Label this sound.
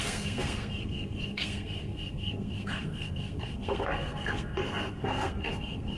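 bulb handling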